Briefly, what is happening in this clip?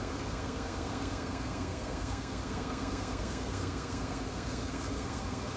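A machine running with a steady low rumble and a constant hum.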